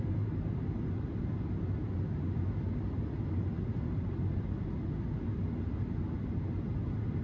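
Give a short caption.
Steady cabin noise of a Boeing 737-800 in flight on the descent: the CFM56-7B engines' low hum and rushing airflow, unchanging, with no thumps or surges.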